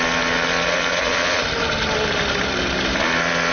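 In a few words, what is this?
quad bike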